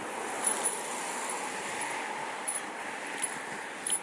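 Steady rushing of wind on the bicycle-mounted camera's microphone, with tyre noise on the road, while riding into a headwind. A few short, high clicks from the bike come through it.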